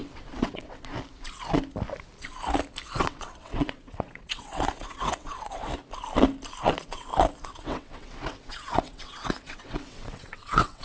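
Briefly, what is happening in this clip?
Crushed ice, pressed into blocks, being bitten and chewed close to a clip-on microphone: a dense, irregular run of crunches and cracks.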